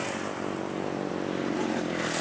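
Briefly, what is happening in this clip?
Enduro dirt-bike engines revving hard as riders pass close by, in three loud passes. The pitch rises and falls through the gears and throttle.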